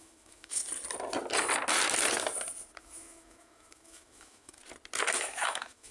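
Paper notebook pages being turned by hand: two rustling page turns, the first longer, the second about three seconds later and shorter.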